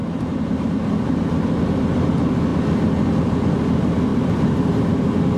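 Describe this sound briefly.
Scheibe SF 25 C Falke motor glider's piston engine and propeller running steadily, heard from inside the cockpit over rushing airflow.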